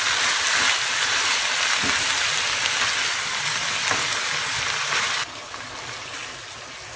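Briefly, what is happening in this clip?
Ground beef and cherry tomatoes sizzling in a frying pan while a spatula stirs them.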